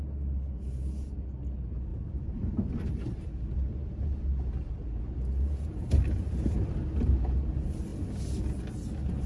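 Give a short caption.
Low, steady rumble inside the cabin of a Toyota Land Cruiser Prado 120, its 1KZ-TE 3.0-litre turbo-diesel pulling it slowly over a rutted mud track, with occasional knocks as the body jolts over the bumps.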